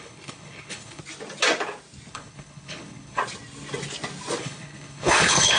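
A sharp knock, then near the end one pull on the mini dozer's small-engine recoil starter: a brief rasping whir as the engine turns over without firing, because it will not restart.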